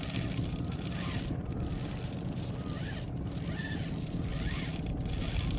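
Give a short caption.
Spinning reel's drag clicking steadily as a large catfish runs and pulls line off the spool against the brake.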